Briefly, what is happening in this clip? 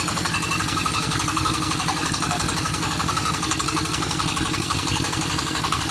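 Diesel engine of a portable hydraulic water-well drilling rig running steadily, with a rapid, even knock.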